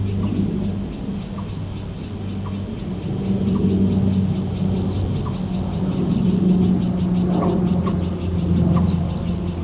羅浮壽山宮, Fuxing Dist., Taoyuan City - Small temple
Small temple, Bird call, Cicada sound, The plane flew through
Zoom H2n MS+XY